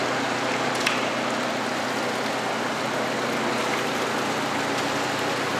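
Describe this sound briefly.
Steady machine hum with a constant hiss, as of the motors of a homemade refrigeration and air-conditioning rig running.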